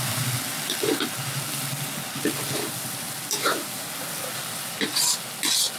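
A metal spatula scraping and clacking against a steel wok as a curry is stirred, in short irregular strokes, over a steady sizzle of frying food.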